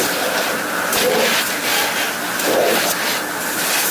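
Cotton shoelace being drawn through the metal eyelets of a suede sneaker: soft rubbing swishes, two of them louder, with a few faint ticks.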